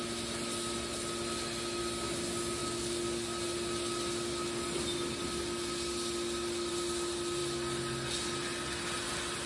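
Hydraulic scrap metal baler running: the electric motor and hydraulic pump give a steady hum with a higher whine as the cylinders slowly swing the baler's lid.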